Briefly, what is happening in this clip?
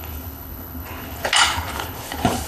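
Cordless 3/8-inch electric ratchet (Milwaukee M12.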